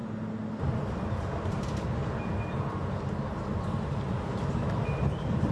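A catamaran ferry's engines hum steadily; about half a second in, a louder, rougher low rumble takes over, with a few short high beeps.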